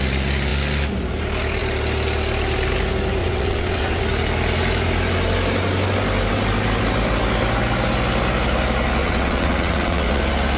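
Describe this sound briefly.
Tractor diesel engines running loud and heavy, their engine speed shifting up and down several times.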